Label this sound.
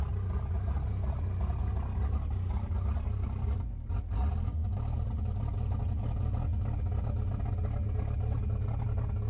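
car engine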